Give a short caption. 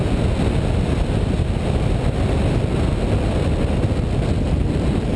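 Loud, steady rush of airflow buffeting the microphone of a camera mounted on a hang glider in flight, heard mostly as a low rumble.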